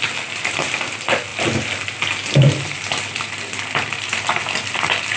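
Panch phoron seeds frying in hot oil in an aluminium karai: a steady sizzle with irregular crackling pops. A brief, louder low sound comes about two and a half seconds in.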